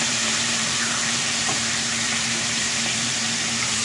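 Pork chops sizzling in olive oil in a frying pan: a steady, even hiss.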